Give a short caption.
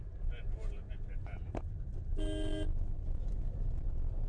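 Steady low rumble of a car driving on a dirt road, heard from inside the cabin.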